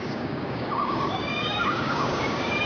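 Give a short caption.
Steady seaside ambience of wind and surf.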